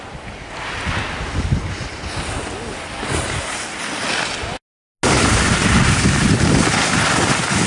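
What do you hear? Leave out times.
Wind rushing over the microphone of a camera carried by a skier going fast down a groomed run. It is a loud, steady rush of noise.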